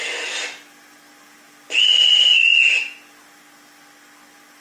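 Sound module in a KISS Gem 4/4 model locomotive playing a high horn call through the model's small loudspeaker. It is one blast of about a second that steps slightly down in pitch midway, over a faint steady hum.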